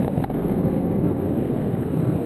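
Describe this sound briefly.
Airflow buffeting the microphone of a pole-mounted camera on a tandem paraglider in flight.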